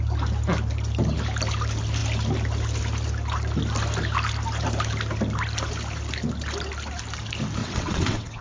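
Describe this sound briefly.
Two white domestic ducks splashing and dabbling in a shallow tray of water.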